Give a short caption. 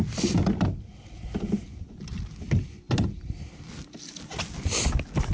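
Irregular knocks, thumps and rustles as a freshly caught largemouth bass and a measuring board are handled against a fishing kayak's hull and deck.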